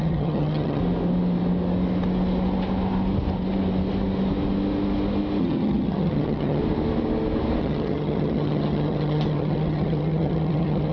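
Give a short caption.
Porsche 944 Spec race car's four-cylinder engine heard from inside the car at racing speed, over steady road and wind noise.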